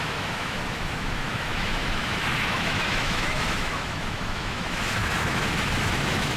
Estrada da Praia, Malpica, La Coruña, Espagne - Waves at Praia de Seaia
Waves at Praia De Seaia, Malpica, Galicia, Spain, Zoom H6
18 August 2019, 17:58